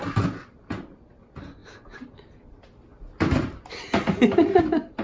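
Hard plastic knocking and clattering as a cat rummages in a plastic mesh basket of toys inside a clear plastic tub: a quick cluster of knocks at the start, a single knock about a second in, then a longer, louder run of clatter from about three and a half seconds in to near the end.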